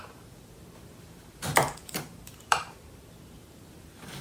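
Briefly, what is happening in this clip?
Chisel paring a chamfer along a wooden wing spar by hand, guided by a steel jig: about a dozen short, sharp clicks at uneven intervals as strokes shear off chips and the steel touches steel.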